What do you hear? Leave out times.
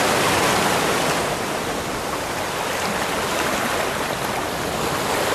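Ocean surf washing ashore.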